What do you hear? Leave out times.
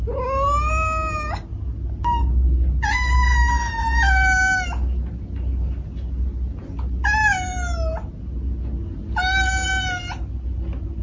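Domestic cat meowing repeatedly.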